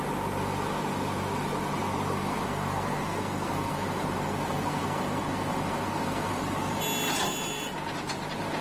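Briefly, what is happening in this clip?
Diesel engines of JCB 3DX backhoe loaders running steadily at close range, with a low throbbing beat.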